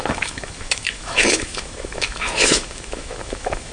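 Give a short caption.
Close-miked eating sounds: biting and chewing mouthfuls of soft cream cake, in irregular wet, crackly bursts.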